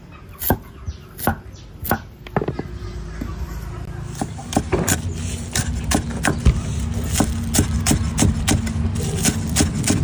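Knife chopping shallots thin on a cutting board: a run of sharp, irregular chops, coming quicker from about four and a half seconds in. A low steady hum runs underneath from about three and a half seconds in.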